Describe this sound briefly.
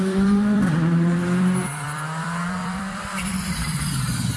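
Skoda Fabia R5 rally car's turbocharged 1.6-litre four-cylinder engine being driven hard. The revs rise and fall sharply through the corners.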